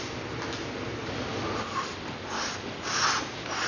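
A sharp click, then several short breathy puffs and sniffs about half a second apart: a person drawing in air as if smoking.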